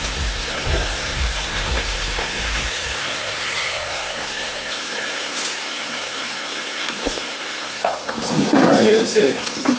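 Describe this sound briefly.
Washed rice sizzling and frying in hot oil in a pot, a steady hiss.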